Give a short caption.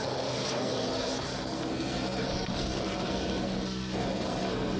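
Outdoor propane wok burner running steadily under a wok, with a low hum throughout, while diced zucchini sizzles in the pan and a wooden spatula stirs and scrapes it now and then.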